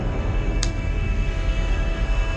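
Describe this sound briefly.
A 57 mm naval gun.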